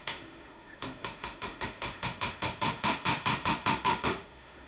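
Hammer tapping a thin finishing nail through sisal rope into a wooden post. Two taps come first, then a quick run of about twenty taps at roughly six a second, which stops a little over four seconds in.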